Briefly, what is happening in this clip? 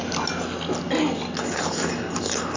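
A child chewing a mouthful of jjapaghetti noodles and kimchi.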